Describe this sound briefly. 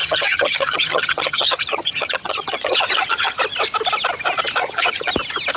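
A flock of chickens clucking and calling as they crowd in on scattered food.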